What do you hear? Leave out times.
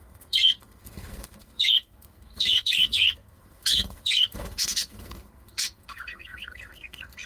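Budgerigars chirping in short, sharp calls and bouts of fast warbling chatter, with a flutter of wings now and then.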